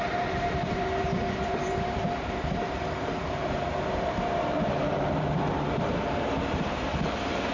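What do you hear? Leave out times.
SNCB class 18 electric locomotive hauling a long train of passenger coaches past the platform, its wheels running on the rails throughout.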